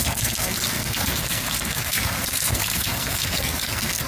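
Small stone-column bubbling fountain: water welling up from the tops of the columns and trickling and splashing down the stone onto pebbles, a steady bubbling with irregular crackly splashes.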